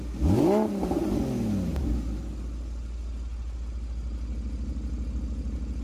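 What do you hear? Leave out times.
Porsche 981 Boxster's flat-six revved while stationary through EVOX ValveTronic aftermarket mufflers with the valves open. There are about eight quick throttle blips, each rising and falling back to idle.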